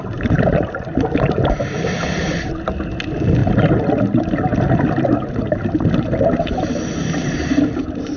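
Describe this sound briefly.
Scuba regulator breathing underwater: a short hiss on each inhale.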